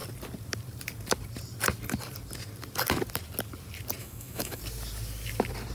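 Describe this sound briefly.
Fingers poking and squeezing slime in a plastic tub, making irregular small pops and sticky clicks.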